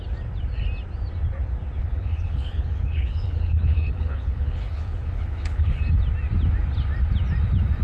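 Small birds chirping repeatedly, with many short calls, over a steady low rumble.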